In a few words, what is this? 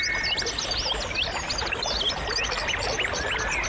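bird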